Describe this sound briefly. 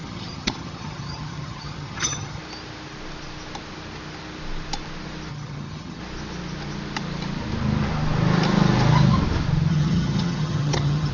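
Workshop handling sounds: scattered light clinks and taps of metal tools and parts, typical of hands-on small-engine repair. They sit over a low steady hum.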